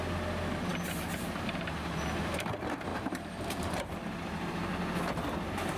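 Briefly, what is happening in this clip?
Garbage truck with a Heil front loader and Curotto Can cart grabber: its engine runs steadily, the note swelling and easing several times, with frequent clanks and knocks from the cart-handling gear.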